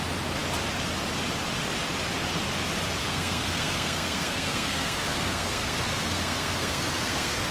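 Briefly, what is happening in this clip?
Steady heavy rain falling, an even hiss that does not change.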